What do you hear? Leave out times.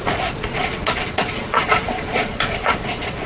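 Toothbrush bristles scrubbing lint and dirt out of the metal hook race and bobbin area of a vintage Singer sewing machine: a dry rubbing with irregular small clicks and taps.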